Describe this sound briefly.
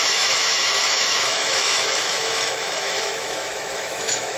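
Milling machine running with a steady whirring hum while its table traverses slowly.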